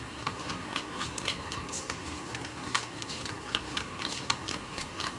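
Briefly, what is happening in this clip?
Balloon whisk stirring a thin egg-yolk, oil and coffee mixture in a glass bowl, its silicone-coated wires ticking lightly and irregularly against the glass.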